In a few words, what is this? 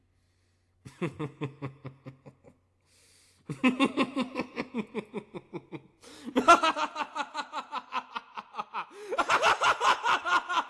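laughter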